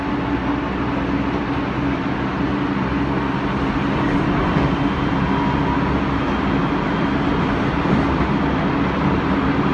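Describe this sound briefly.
Odakyu 2000 series electric train heard from inside the car: the VVVF inverter and traction motors whine steadily over wheel and rail rumble as the train picks up speed. This is the car's original inverter software, before the later software update.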